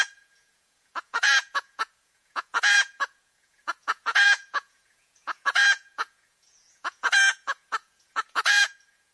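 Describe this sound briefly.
Female red junglefowl cackling.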